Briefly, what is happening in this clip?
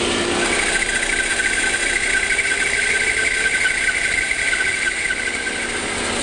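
Bandsaw running while its blade rips lengthwise through a board guided along a fence, making the long side cuts of a notch.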